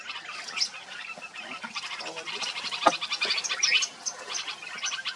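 A flock of Indian silverbills twittering with many overlapping short, high chirps. A single sharp click sounds about two and a half seconds in.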